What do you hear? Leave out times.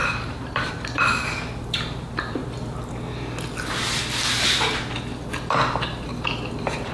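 Close-up eating sounds of sea urchin roe (uni) and rice taken with a wooden spoon.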